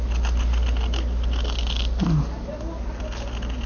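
Scissors cutting through cotton fabric backed with fusible web and paper, a run of faint snips, mostly in the first two seconds. A brief vocal sound about two seconds in.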